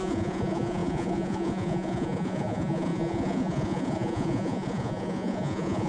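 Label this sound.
motor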